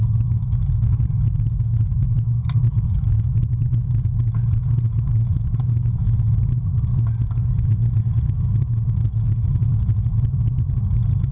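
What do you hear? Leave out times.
Steady wind rumble buffeting the microphone of a cyclist's action camera while riding along a paved road, with road and tyre noise underneath.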